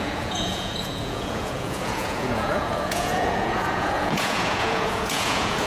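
Badminton rally in a reverberant gym: rackets strike the shuttlecock with sharp hits about three seconds in, then about a second and a half later, and again about a second after that. Shoes squeak on the hardwood court about half a second in.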